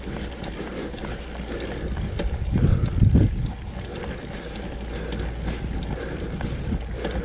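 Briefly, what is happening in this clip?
Mountain bike being ridden over a trail, with wind buffeting the microphone over a steady low rumble and scattered knocks from the ground.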